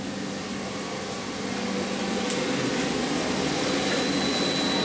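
Large vibratory finishing bowl (REM superfinishing machine) running just after start-up, churning ceramic media around a crankshaft in a steady hum. The hum grows somewhat louder about one and a half seconds in, and a faint high whine joins near the end.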